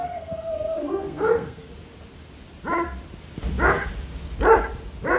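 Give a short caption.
Anatolian shepherd dog barking.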